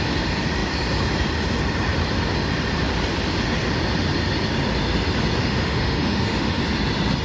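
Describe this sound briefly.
A long rake of open-top freight wagons rolling past, a steady rumble and rattle of wheels on the rails, with a faint high ringing above it.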